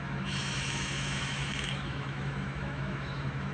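Hiss of a vape being drawn on, with air rushing through the atomizer over the firing coil. It starts about half a second in and lasts about a second and a half, over a steady low hum.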